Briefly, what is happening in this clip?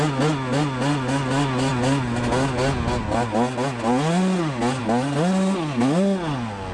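1999 Honda CR125R's 125 cc two-stroke single-cylinder engine being ridden hard, revving up and down with the throttle.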